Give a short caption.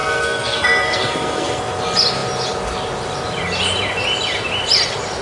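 Wind chimes ringing in the breeze.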